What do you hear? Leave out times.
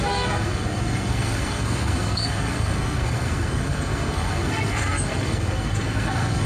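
Traffic noise from a jam of trucks and cars: a steady low engine rumble, broken by vehicle horns honking.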